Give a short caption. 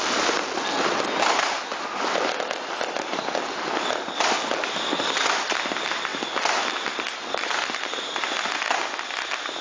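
Fireworks and firecrackers going off in large numbers, a dense, continuous crackle of pops and bangs.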